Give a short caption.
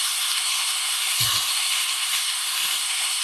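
Parkside Performance PSBSAP 20-Li A1 brushless cordless drill running in first gear at low speed, a thin twist bit that is not very sharp cutting into 5 mm thick steel.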